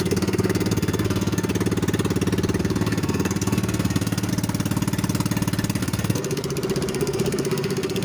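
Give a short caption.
Boat engine of a small motorized fishing boat running steadily while underway, with a pulsing low drone and a hiss of wind and water.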